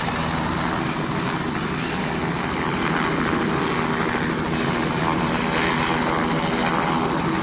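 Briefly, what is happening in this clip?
Robinson R66 turbine helicopter coming in to land.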